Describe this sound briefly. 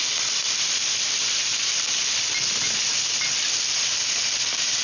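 Prime strip loin steak searing in a hot cast-iron skillet with garlic cloves and thyme, fat and juices sizzling steadily, with a few faint clicks.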